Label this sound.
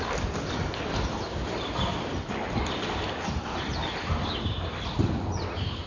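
horse hooves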